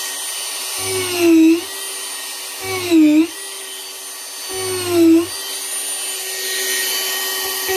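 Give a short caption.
Dremel rotary tool running at high speed, its steady whine dipping in pitch each time the bit bites into the wood and grinds, about a dozen times.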